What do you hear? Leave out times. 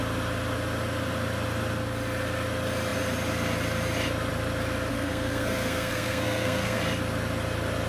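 Electric wood lathe running with a steady motor hum while a hand-held lathe knife cuts the spinning wooden spindle. The cutting hiss rises and falls over several passes.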